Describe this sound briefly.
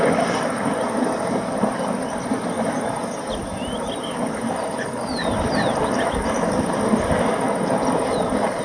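Outdoor waterhole ambience.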